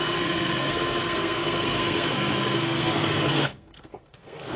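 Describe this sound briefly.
Right-angle drill with a quarter-inch bit running, drilling pilot holes up into the truck bed from underneath.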